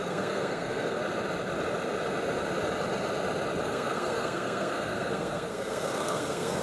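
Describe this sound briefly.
Primus Omnilite Ti multi-fuel camping stove burning steadily under a frying pan of meatballs, with a few sharp ticks from the cooking meat.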